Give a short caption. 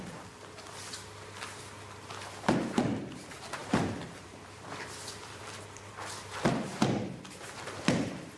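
Punches and a knee strike landing on a hand-held kick shield.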